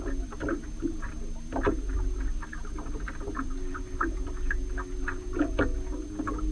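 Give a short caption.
Small boat on the water: water slapping and knocking against the hull.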